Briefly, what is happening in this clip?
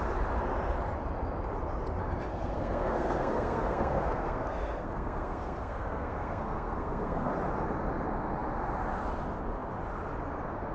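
Military fighter jet passing close overhead.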